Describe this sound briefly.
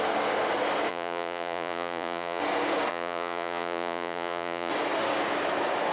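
Electric commuter trains running past on the tracks, a steady noise of wheels on rails with a few faint thin tones over it.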